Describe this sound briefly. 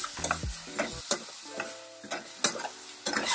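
A metal spoon stirs diced raw plantain, yellow cucumber and tomato in a stainless steel pot, clicking and scraping against the sides, while the vegetables sizzle over the gas flame.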